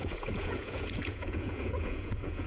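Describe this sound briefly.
Surfboard riding a breaking wave: whitewater rushing and splashing against a board-mounted action camera, with heavy wind buffeting on its microphone and sharper splashes now and then.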